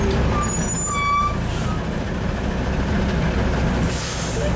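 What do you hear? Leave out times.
Diesel engine of a 1982 American LaFrance CTC garbage truck running steadily.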